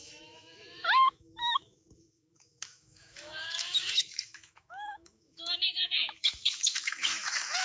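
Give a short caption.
Dry fallen leaves crunching and rustling as a baby monkey moves through leaf litter.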